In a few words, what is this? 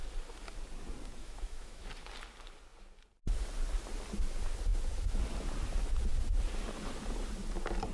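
footsteps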